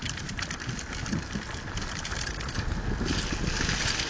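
Wheels and frame of a dog-pulled dryland cart rumbling and rattling steadily over a bumpy forest trail.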